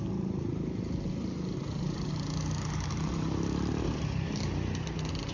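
Motor vehicle engine running steadily.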